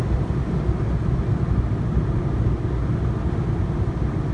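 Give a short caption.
Steady low road rumble of a car driving on the highway, heard from inside the cabin.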